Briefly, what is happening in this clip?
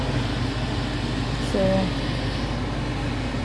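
Steady mechanical hum and hiss from a running appliance.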